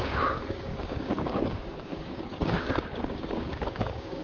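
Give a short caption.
Mountain bike riding down a trail: wind buffeting the microphone over the steady rumble of tyres on dirt, with frequent knocks and rattles as the bike hits bumps.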